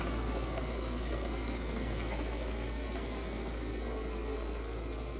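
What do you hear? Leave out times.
Heavy diesel construction-machine engine running steadily.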